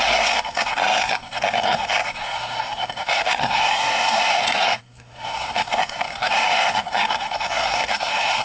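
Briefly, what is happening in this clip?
Shortwave static and hiss from a small XHDATA D-368 portable radio's speaker as its tuning dial is turned across the band, with no clear station coming through.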